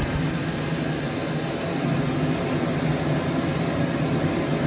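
KingTech K-80 model jet turbine running, its high whine dropping in pitch over the first two seconds or so as it slows, then holding steady as it settles at idle.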